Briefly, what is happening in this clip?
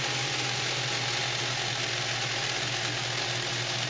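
Two jigsaws running at once, each cutting through a thick planed spruce beam: a steady, dense saw drone.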